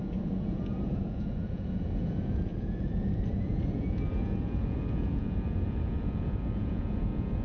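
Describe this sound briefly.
Airbus A320 jet engines heard from the cabin: a steady low rumble while taxiing.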